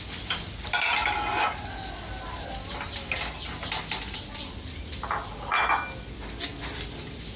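Ceramic plates clinking against each other and the wire dish rack as they are taken out, with two louder ringing clatters, about a second in and again near the end, and lighter clicks between.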